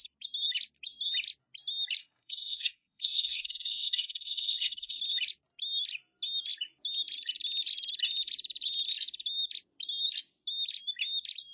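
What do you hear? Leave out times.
Noisy commotion of small songbirds, prenjak (prinias) among them.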